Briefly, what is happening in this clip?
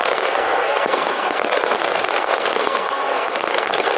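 Fireworks display with many shells bursting in quick succession: a dense, unbroken run of bangs and crackles.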